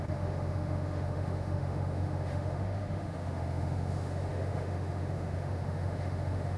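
Yanmar ViO35-6A mini excavator's three-cylinder diesel engine running steadily under hydraulic load as the boom and arm lift the bucket high and lower it again.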